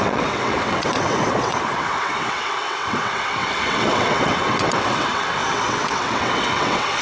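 Airbus A330-300 with Rolls-Royce Trent 700 jet engines taxiing at low power: a steady jet whine over a broad rumble. A few brief sharp clicks are also heard, the clearest about half a second in.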